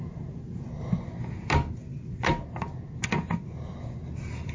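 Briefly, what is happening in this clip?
The bolt of a custom bolt-action hunting rifle being worked in its steel receiver, making sharp metallic clicks and clacks.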